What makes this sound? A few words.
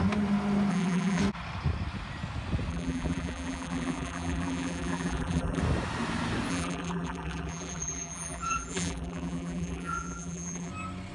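garbage truck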